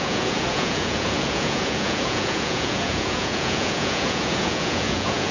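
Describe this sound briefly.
Steady rush of pumped water jetting up a FlowRider barrel-wave machine's ride surface.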